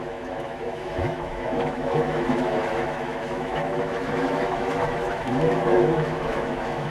Glass Tubes on the Peipsi shore: Estonia
Estonia